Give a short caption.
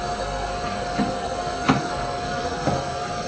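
A steady mechanical hum with a constant tone runs throughout.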